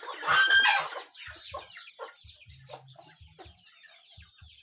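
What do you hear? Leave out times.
A flock of chickens clucking while foraging.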